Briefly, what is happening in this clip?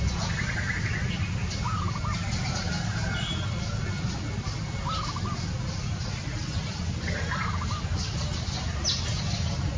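Birds calling.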